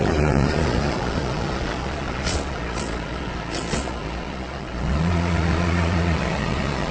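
Low, steady engine rumble of a motor vehicle running nearby, settling into a steadier low hum about four and a half seconds in.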